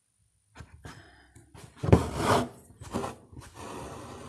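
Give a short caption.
Hand embroidery.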